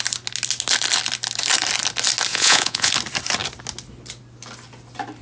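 Foil wrapper of a Panini Prizm football card pack being torn open and crinkled by hand; the crinkling fades out about three seconds in.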